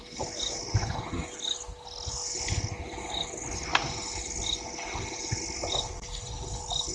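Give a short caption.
Dusk chorus of frogs and insects at a waterhole.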